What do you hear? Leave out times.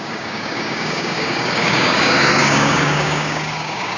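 Bus engine and road traffic noise.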